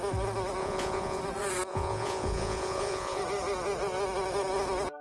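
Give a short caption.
A fly buzzing.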